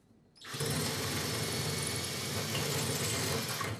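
Cordless drill boring a pilot hole into the grout line of a tiled wall. The drill starts about half a second in, runs steadily for about three seconds and stops just before the end.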